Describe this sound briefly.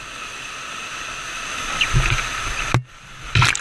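Whitewater rapids rushing around a canoe.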